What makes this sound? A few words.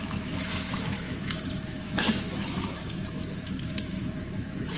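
water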